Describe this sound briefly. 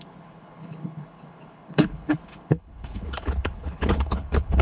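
Small metal parts of a fuel pump's contact plate clicking and rattling as it is handled. There are a few faint ticks.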